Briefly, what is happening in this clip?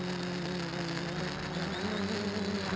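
DJI quadcopter's electric motors and propellers humming in flight, picked up by its onboard camera.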